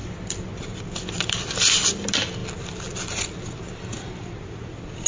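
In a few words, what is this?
water dispenser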